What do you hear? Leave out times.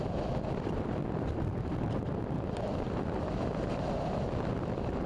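Airflow rushing over the microphone of a camera riding on an RC sailplane in gliding flight: a steady, low rush of wind with no motor tone.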